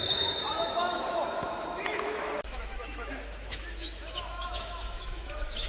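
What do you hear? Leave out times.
Basketball game sound from inside an arena: the ball dribbling and bouncing on a hardwood court, with players' and spectators' voices echoing in the hall.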